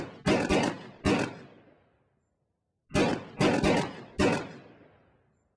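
Sharp, heavy hits with long echoing tails: a single hit, a quick double hit, then one more. The same four-hit pattern repeats about three seconds later.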